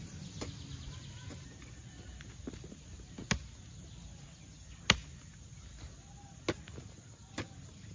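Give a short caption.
A hand hoe chopping into loose dry earth, one sharp thud per stroke.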